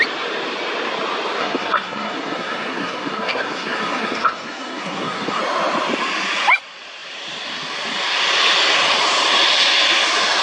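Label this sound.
jet airliner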